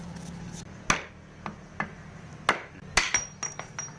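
A hand tool knocking and tapping on the metal parts of a steel bicycle: a string of irregular sharp knocks, a few of them loud, one leaving a brief high ring.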